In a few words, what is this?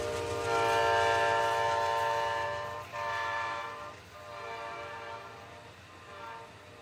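train horn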